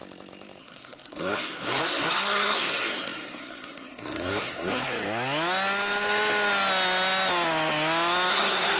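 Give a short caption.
Two-stroke chainsaw cutting a log: after a few short revs, it is held at full throttle in three long runs, its pitch sagging slightly at times under load.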